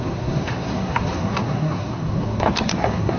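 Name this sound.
voice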